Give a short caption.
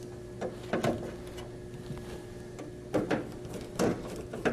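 Scattered clicks and knocks of a screwdriver and hands on the mounting screws and metal chassis of a jukebox amplifier as it is tightened in place.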